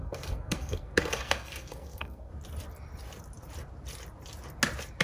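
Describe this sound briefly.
Fork flaking canned tuna in a plastic mixing bowl: irregular clicks and scrapes of the metal tines against the plastic, with soft squishing of the fish.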